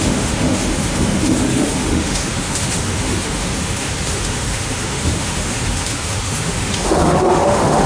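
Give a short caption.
Steady rain falling.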